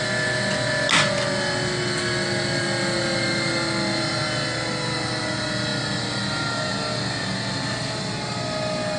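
Gyroscopic flight instruments of a Cessna 152 panel, including the electric turn coordinator, spinning down after the master switch is turned off: several faint whines slowly falling in pitch and fading. A single sharp click comes about a second in.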